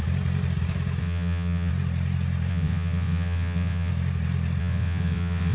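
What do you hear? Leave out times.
Honda CBR650F's inline-four engine idling steadily through an Akrapovic exhaust.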